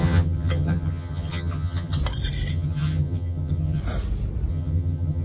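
Cutlery clinking and scraping against a plate as people eat, a few scattered light clicks over a steady low rumble.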